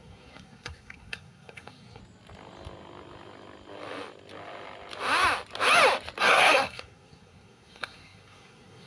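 Electric drill turning an M6×1.0 tap in a threaded bolt hole of a motorcycle engine casing, chasing out rust and old glue from the threads. The drill runs quietly from about two and a half seconds in, then gives three short trigger bursts about two-thirds of a second apart, each speeding up and slowing down in pitch.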